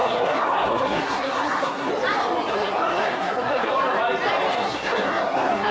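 Steady background chatter of many people talking at once in a busy restaurant dining room, with no single voice standing out.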